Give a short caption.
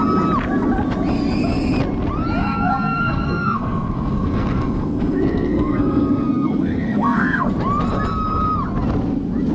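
Riders screaming and yelling on a B&M dive coaster as the train drops and runs its course, over a heavy rush of wind and train rumble on the on-ride camera's microphone.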